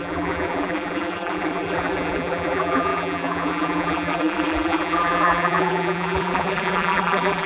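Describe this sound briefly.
Cadet kart engine heard from on board at racing speed.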